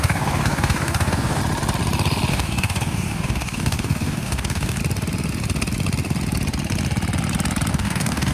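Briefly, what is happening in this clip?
Small vintage stationary engines running steadily, a continuous mechanical chugging with no break.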